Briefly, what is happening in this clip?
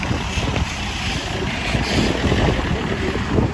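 City street traffic with wind buffeting the microphone.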